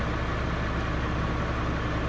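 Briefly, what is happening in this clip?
Valtra tractor's diesel engine idling steadily, a constant low drone.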